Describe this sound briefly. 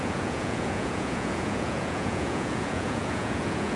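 Overflow water rushing steadily down a sloping concrete dam spillway, churning into white water.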